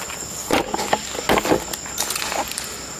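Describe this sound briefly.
Crickets chirping steadily, with a few sharp knocks and scuffs.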